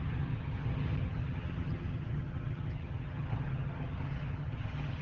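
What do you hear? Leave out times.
Wind rushing through an open convertible and buffeting the phone's microphone, over steady road and engine noise from the moving car.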